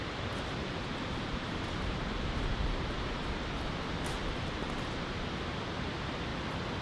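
A steady, even rushing noise that does not let up, with a few faint ticks over it.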